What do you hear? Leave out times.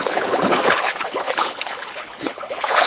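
Two Barbado da Terceira dogs wading and splashing through shallow river water.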